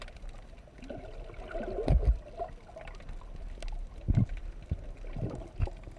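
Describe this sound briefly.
Water heard from underwater.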